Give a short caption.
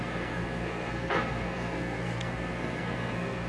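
Oven running with a steady electrical hum and fan-like noise while the bread bakes.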